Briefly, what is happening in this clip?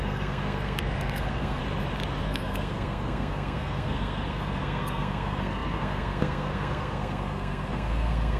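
Jet airliner engine noise: a steady roar as a twin-engine jet climbs away after takeoff.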